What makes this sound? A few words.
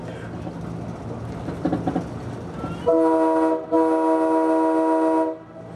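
train horn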